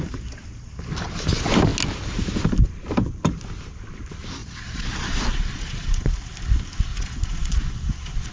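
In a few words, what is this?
kayak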